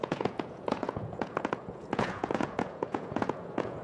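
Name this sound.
fireworks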